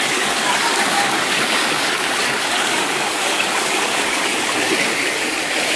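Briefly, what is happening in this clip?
Swollen, muddy river rushing steadily over rocks, running high and deep.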